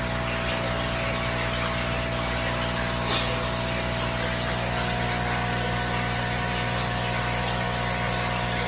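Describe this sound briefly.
Aquarium pump running: a steady hum with several fixed tones over a faint hiss.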